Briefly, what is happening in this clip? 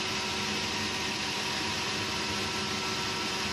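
Sawmill machinery running.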